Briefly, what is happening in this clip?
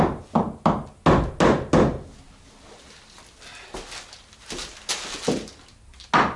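Hammer blows on wooden boards.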